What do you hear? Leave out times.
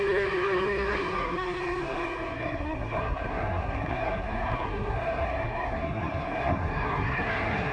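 Yamaha middleweight race motorcycle engine heard onboard at racing speed, held at high revs, its pitch sagging slowly and climbing again through the corners with a few sudden jumps in pitch.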